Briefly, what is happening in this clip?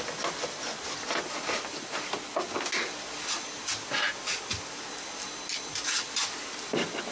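Hand screwdriver driving small screws into thin wooden veneer trim: irregular light clicks and short scraping rubs.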